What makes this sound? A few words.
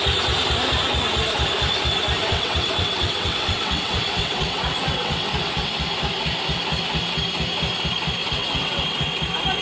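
truck engine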